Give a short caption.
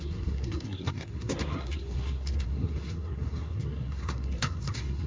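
White oyster mushrooms being pulled apart by hand and dropped into a steel bowl: scattered soft clicks and rustles of the pieces over a steady low background rumble.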